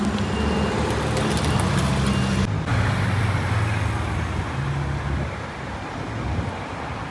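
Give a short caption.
Car engines in street traffic.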